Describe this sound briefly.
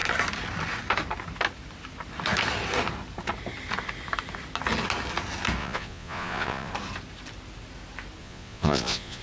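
Packaging crinkling and tearing: the paper lid peeled off a plastic microwave noodle tray and foil seasoning packets handled, with a few sharper knocks.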